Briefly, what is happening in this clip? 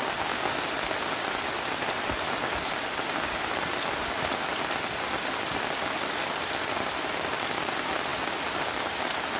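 Heavy rain shower falling steadily, a dense even hiss of drops.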